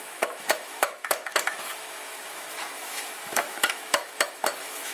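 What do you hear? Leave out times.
Red dead-blow mallet striking the tabs of a KTM RFS engine's aluminium crankcase halves, in about four bursts of quick blows, to split the cases apart.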